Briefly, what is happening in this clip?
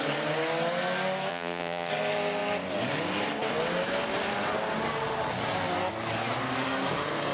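Several demolition derby stock car engines revving hard and easing off over and over, their pitches rising and falling against each other as the cars drive and ram on the dirt track.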